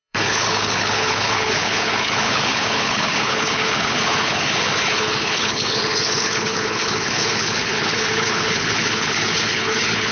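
An Ursus tractor's diesel engine runs steadily under load while it drives a rotary hay mower through standing grass. The sound begins a moment in, after a brief silence.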